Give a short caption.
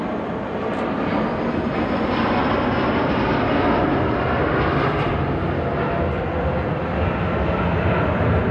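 Jet engine noise from an Airbus A330neo's two Rolls-Royce Trent 7000 turbofans as the airliner climbs and banks past.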